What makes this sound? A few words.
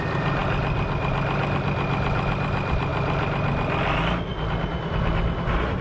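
tractor engine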